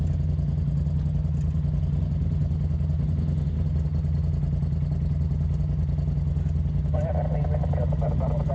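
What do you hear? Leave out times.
Polaris RZR side-by-side engine running at low speed while crawling a rocky trail.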